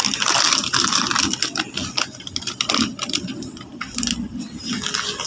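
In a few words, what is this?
handling noise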